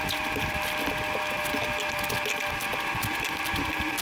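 Close-miked chewing of pani puri: the crisp puri shells crackle and crunch with many small sharp clicks, over a steady background hum.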